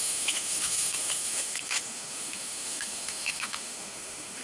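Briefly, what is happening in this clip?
Menemen pan over an open wood fire: a continuous sizzling hiss with many small crackles and pops.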